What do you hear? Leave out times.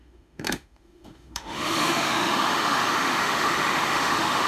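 Handheld hair dryer blowing air onto hair.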